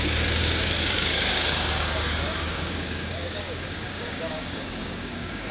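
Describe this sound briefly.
Road traffic passing: motor scooter and truck engines running.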